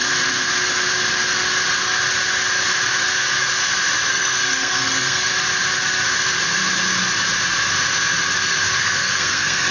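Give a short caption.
Corded electric drill clamped in a bench vise and run as a makeshift lathe, turning a white plastic (Superlene) valve blank held in its chuck.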